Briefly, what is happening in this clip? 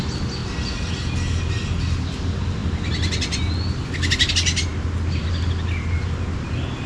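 Wild songbirds calling and singing in many short, high phrases, over a steady low hum.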